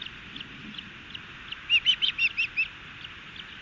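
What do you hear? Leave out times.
Osprey calling at the nest: runs of sharp, high, whistled chirps.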